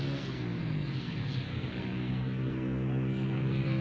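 A vehicle engine running. Its pitch slides down about half a second in and then holds steady, getting slightly louder toward the end.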